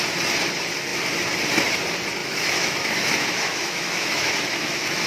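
Depackaging machine running steadily, separating plastic wrappers from expired biscuits and chips, with a continuous rushing mechanical noise. A single short knock comes about one and a half seconds in.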